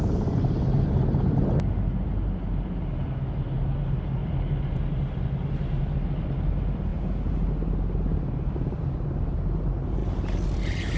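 Motorboat engine running steadily nearby, a low hum. Near the end a higher rattling joins in as the fishing reel is cranked with a fish on.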